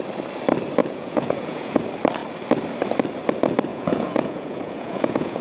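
Fireworks going off close by: an irregular run of sharp bangs and cracks, several a second, with a steady hiss between them.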